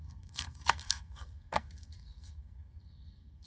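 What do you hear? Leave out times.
Knife peeling and cutting an onion on a small wooden board: irregular crisp crackles of the dry onion skin and clicks of the blade, with a low steady rumble underneath.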